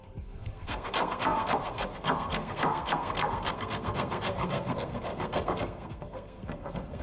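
Round file rasping back and forth in a hole cut in wood, rounding out the cut edge: rapid repeated strokes starting about half a second in, lighter near the end.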